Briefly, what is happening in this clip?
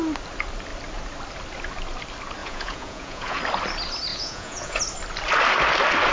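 A person plunging into lake water.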